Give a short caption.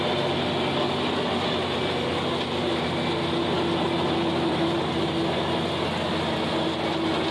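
John Deere 4020 tractor's six-cylinder engine pulling under load while driving a flex-wing rotary cutter whose blades are mowing.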